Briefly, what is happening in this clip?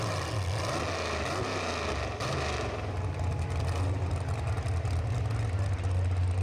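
Square-body pickup's pulling engine.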